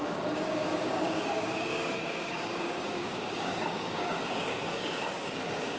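Keihan 9000-series electric train running alongside a station platform, with the whine of its VVVF inverter motors over the rumble of wheels on rail.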